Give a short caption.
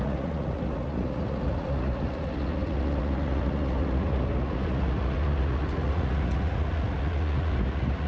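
A steady rush of wind on the microphone and wheels rolling on asphalt at downhill speed.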